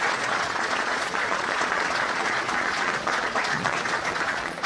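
A crowd applauding: dense, steady hand clapping from many people.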